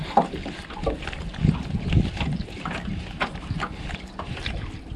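Wind rumbling on the microphone out on the water, with scattered light knocks and clicks of fishing gear on a boat.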